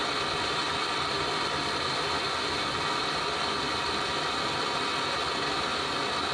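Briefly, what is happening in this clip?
Handheld gas blowtorch burning steadily with a constant hiss while it heats a bolt.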